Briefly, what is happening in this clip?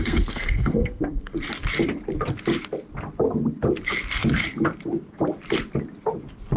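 Water lapping against a small fishing boat's hull.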